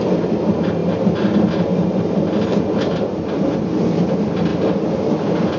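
Metre-gauge electric train of the Bière–Apples–Morges line running on the track, heard from inside the carriage: a steady rumble of wheels on rail with a few faint rattles.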